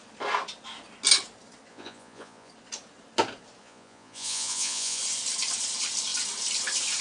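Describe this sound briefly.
Dishes being washed at a kitchen sink: scattered clinks of dishes and utensils.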